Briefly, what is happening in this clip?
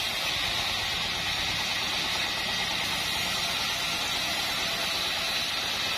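Homemade band sawmill running steadily while a wooden plank is fed along its table and ripped lengthwise by the band blade.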